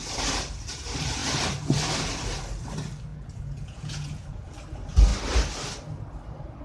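Plastic bags rustling and crinkling as they are pulled out of a cooler, in several short bursts, with a dull thump a little past halfway.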